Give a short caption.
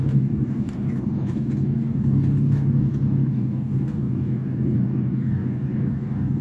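Nova Bus LFS's Cummins ISL inline-six diesel, heard from inside the bus.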